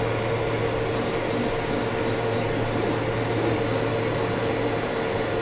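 A steady, unchanging hum: a low drone with a fainter higher tone above it, typical of a fan or electrical appliance running in the room.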